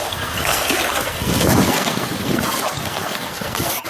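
Water sloshing and lapping around a hippopotamus swimming with its head at the surface. A louder low rush comes about one and a half seconds in.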